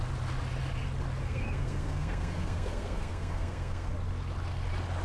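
Sailing catamaran under way at night: a steady low hum with a constant wash of wind and water noise.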